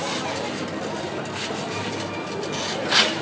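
Indistinct background chatter of people's voices, steady throughout, with one short sharp noise a little over two and a half seconds in.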